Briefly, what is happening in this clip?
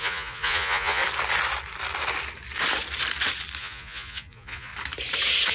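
Clear soft-plastic (PE-LD) garment bag crinkling as hands handle it and pull the folded top out. The crackling is irregular.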